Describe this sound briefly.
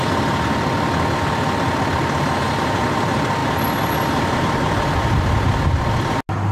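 Steady freeway traffic noise: passing cars and trucks with a low engine hum underneath.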